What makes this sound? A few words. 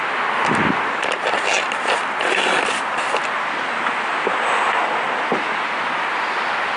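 camera handling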